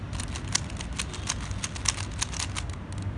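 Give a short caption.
A plastic 3x3 Rubik's cube being turned rapidly by hand in a speedsolve.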